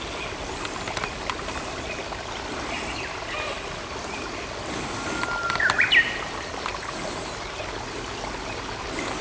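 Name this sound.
birds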